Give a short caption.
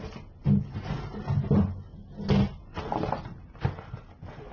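Plastic mailer bag being torn open and its contents unwrapped by hand: irregular crinkling and rustling, with sharper crackles now and then.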